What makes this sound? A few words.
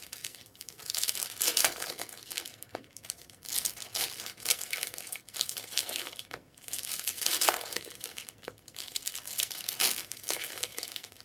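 card pack wrapper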